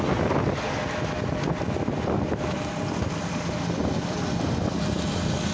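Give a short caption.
Steady engine and road noise heard from inside a moving vehicle, with wind buffeting the microphone.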